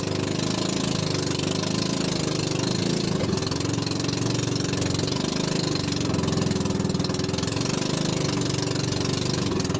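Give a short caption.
A small fishing boat's engine runs steadily at an even pitch while the boat is under way.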